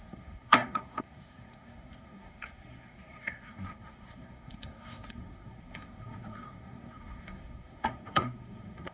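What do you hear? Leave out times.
Small plastic toy pieces handled and set down on a plastic playhouse: a few quiet, scattered clicks and taps over faint rustling.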